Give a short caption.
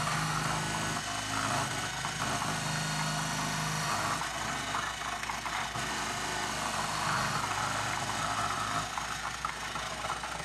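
KitchenAid 14-cup food processor running on its shredding disc, its motor humming steadily while carrots pushed down the feed tube are shredded with a rasping noise that comes and goes.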